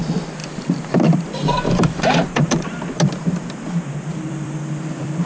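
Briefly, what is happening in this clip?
A run of sharp clicks and small knocks from hands working controls inside a stationary car's cabin.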